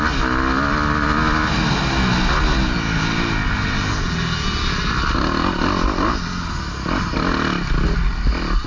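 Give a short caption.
Motocross bike engine heard from a helmet-mounted camera while racing. Its pitch rises and falls over and over as the rider accelerates and backs off.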